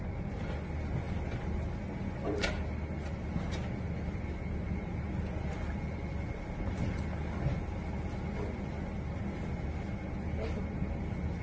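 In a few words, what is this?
mixing bowl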